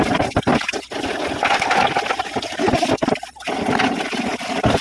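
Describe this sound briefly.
Refrigerator trays, bins and glass shelves being washed by hand at a steel sink: running tap water splashing, with many short knocks and clatters of plastic and glass being handled.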